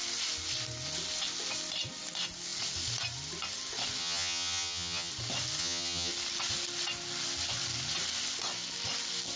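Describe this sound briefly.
Metal spoon stirring boiled potato and shredded chicken through a frying onion-masala mix in an iron kadai: the mix sizzles in oil while the spoon clicks and scrapes against the pan.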